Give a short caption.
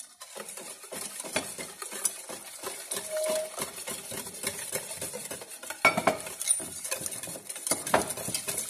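A utensil stirring and beating in a mixing bowl: a few clinks.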